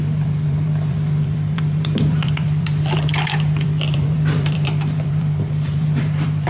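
A run of light clicks and taps, mostly from about one and a half to four and a half seconds in with one more near the end, over a steady low hum.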